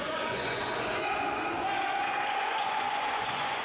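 A basketball being dribbled on the court floor during a game, with players' voices calling out in the hall.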